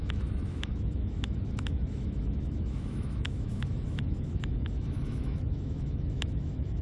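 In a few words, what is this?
background noise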